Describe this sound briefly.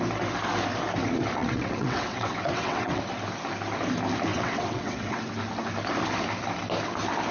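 A wooden spoon stirring noodles and vegetables in a steaming steel pot, with a soft bubbling hiss from the cooking food and scattered light knocks of the spoon against the pot.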